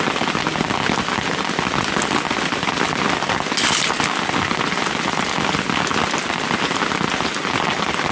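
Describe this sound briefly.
Steady rain falling, with many drops pattering on camping tarps overhead.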